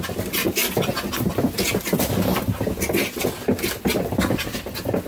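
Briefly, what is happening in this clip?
A dog panting hard as it dashes and tumbles around in a frenzy, with many sharp knocks and scuffs from its running and scrambling.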